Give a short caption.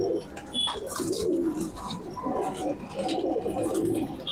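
Madrasi pigeons cooing in a pen, low coos repeating and overlapping, with a few light clicks.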